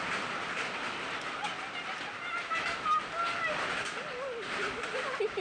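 Steady rain hiss on the ground, with faint voices now and then.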